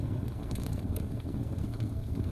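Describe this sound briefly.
Fireplace fire burning with a steady low rumble and scattered sharp crackles and pops.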